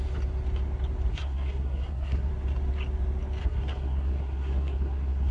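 A man chewing a bite of a burrito, faint small wet clicks from his mouth, over a steady low hum inside a car's cabin.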